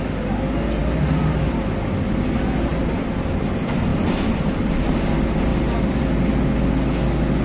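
LiAZ 5292.21 city bus heard from inside the passenger cabin while driving: a steady low rumble of engine and road noise with a faint constant hum, growing slightly louder about halfway through.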